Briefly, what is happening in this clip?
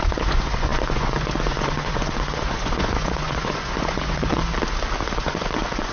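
Steady rain falling, with a dense, continuous patter of drops striking surfaces close by.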